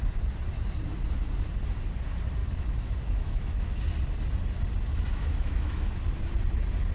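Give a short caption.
Freight cars of a slow mixed freight train rolling past, their wheels rumbling steadily on the rails.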